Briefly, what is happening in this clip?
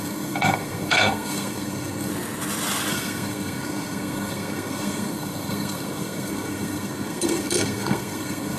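Ingredients and utensils knocking against a stainless-steel pressure cooker pot.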